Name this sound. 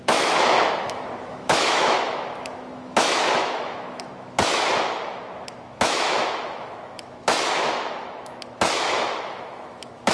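pistol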